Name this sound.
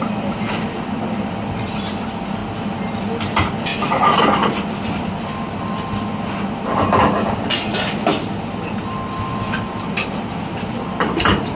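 frying pan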